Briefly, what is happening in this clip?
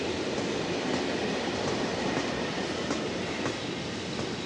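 Freight train of container wagons rolling past close by: a steady running noise of steel wheels on the rails, with wheel clatter over the track.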